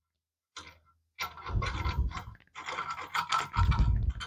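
Steel bolt, hex nut and washers being unscrewed by hand from a freshly set rivnut in a steel plate: metal scraping and small clicks of the parts turning against each other, starting about a second in and running on with short breaks.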